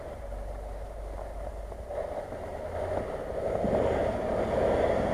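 Range Rover SUV's engine running as it creeps through snowy, muddy ruts, growing louder from about three seconds in as it comes closer.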